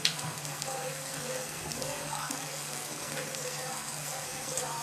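Diced brinjal, raw mango and potato frying in oil in a pan: a steady low sizzle, with a light click just after the start and another near the end.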